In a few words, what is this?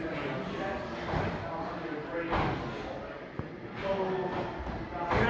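wrestling ring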